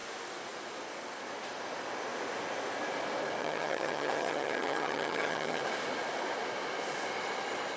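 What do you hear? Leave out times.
SEPTA Silverliner IV electric commuter train pulling out of the station and rolling past close by, its wheels rumbling on the rails.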